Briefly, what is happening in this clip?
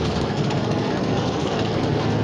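Tanks, among them an IS-3 heavy tank, driving on concrete: heavy engines running with the clatter of steel tracks, steady and loud.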